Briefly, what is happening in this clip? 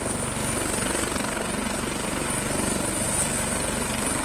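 Eurocopter AS365 Dauphin helicopter hovering, its main rotor and twin turboshaft engines running steadily.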